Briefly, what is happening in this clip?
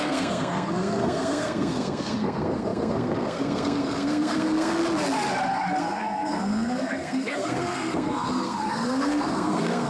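A car doing donuts: the engine revs up and down again and again as it circles, over continuous tire squeal and skidding.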